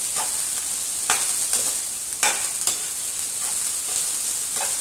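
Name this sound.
frying food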